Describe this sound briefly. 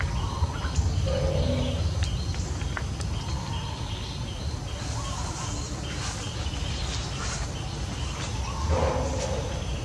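Outdoor ambience: a steady low rumble and a thin, steady high tone.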